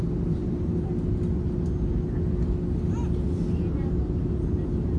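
Cabin noise inside an Airbus A330neo taxiing: the Rolls-Royce Trent 7000 engines and airframe make a steady low rumble with a constant hum, level and unchanging throughout.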